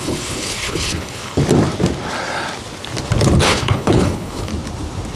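A man clambering onto a pitched Nortent Vern 2 four-season tent, putting his full body weight on its poles and fabric: a knock a little under two seconds in and two more around four seconds in, amid shuffling and rustling.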